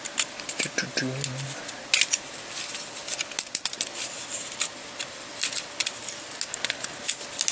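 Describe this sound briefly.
Plastic parts and joints of a Transformers Generations Megatron action figure clicking and rubbing as it is transformed by hand from tank mode back to robot mode, in many irregular sharp clicks.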